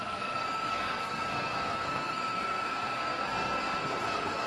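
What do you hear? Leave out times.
Kawasaki Ninja 250R parallel-twin motorcycle engine running under way, heard from a bike-mounted action camera.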